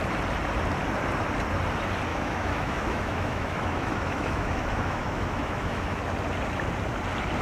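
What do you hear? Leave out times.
Steady rushing noise of wind and sea water, with a few brief swells of louder wash.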